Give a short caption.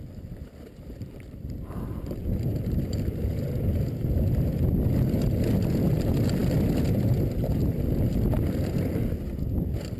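Specialized Stumpjumper FSR full-suspension mountain bike descending a dry, bumpy dirt trail at speed: tyres rumbling and the bike rattling over washboard braking bumps, with wind on the microphone and now and then a sharp knock.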